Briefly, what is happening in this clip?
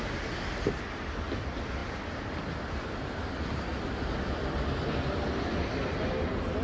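Steady rumble of street traffic on a busy city boulevard.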